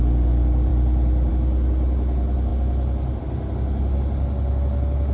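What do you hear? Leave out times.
MAZ-203 city bus heard from inside the cabin while driving: a steady low engine and road rumble, with a whine that rises, holds and falls several times as the bus speeds up and slows.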